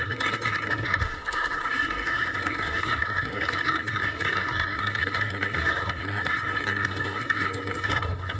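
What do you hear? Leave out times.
Onboard sound of an open-wheel dirt-track race car's engine running at low speed, a steady drone.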